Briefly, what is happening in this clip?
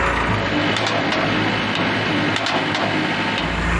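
Engine of a self-loading concrete mixer running steadily at idle.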